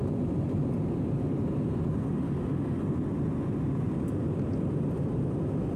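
Steady airliner cabin noise during the climb after takeoff: engine and airflow noise heard from inside the cabin, loud and even, weighted to the low end.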